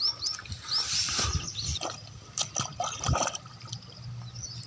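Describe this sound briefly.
Gill net being hauled by hand out of shallow water: faint splashes and drips.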